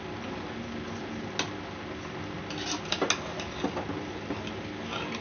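Metal spoon stirring grated bottle gourd cooking in milk in a metal pot, scraping and clinking against the pot, with a few sharp clinks near the middle.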